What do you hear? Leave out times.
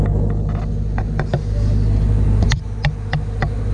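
Generator engine powering a mobile-phone mast, running at a steady low drone, with a few scattered clicks over it.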